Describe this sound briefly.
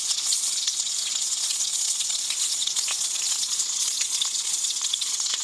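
Cod and vegetable patties frying in shallow oil in a stainless steel pan: a steady sizzle with fine crackling throughout.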